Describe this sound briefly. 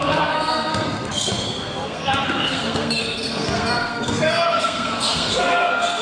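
The sounds of an indoor basketball game: a basketball bouncing on the court over steady shouting and chatter from players and spectators. It all rings out in a large gymnasium.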